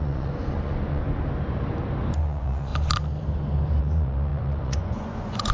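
A steady low rumble, with a few short clicks and rattles from a red baitcasting rod and reel as it is cast and worked.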